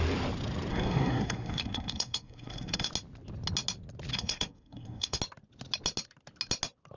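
Socket ratchet wrench clicking in short runs of two to four clicks, about every three quarters of a second, as it is swung back and forth on a bolt of a Suzuki cylinder head. The clicking begins after a second or so of rustling from handling.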